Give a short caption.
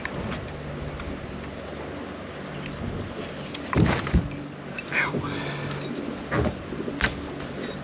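Light metallic clinking and jingling of a fishing lure's hooks and hardware as a hooked bass is handled and unhooked.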